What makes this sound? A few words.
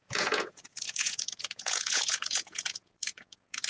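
card pack wrapper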